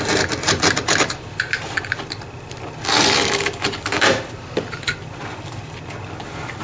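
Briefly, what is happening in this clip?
Stair carpet being folded back, sliced with a utility knife and pressed into a corner against a wall: scattered bursts of scraping and rustling at irregular intervals, a few of them loud.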